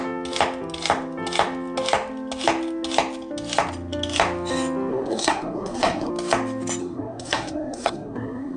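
Kitchen knife slicing celery stalks on a wooden cutting board: sharp, regular cuts about two a second. The cuts thin out and grow fainter near the end.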